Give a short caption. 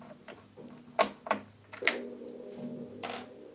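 Irregular light clicks and ticks of a hand screwdriver working out the screws of the stock AM4 CPU socket mount on a motherboard, with small taps of metal and plastic as the screws come loose.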